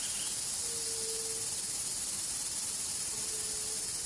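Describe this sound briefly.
Loud, steady high-pitched insect chorus, an unbroken shrill hiss.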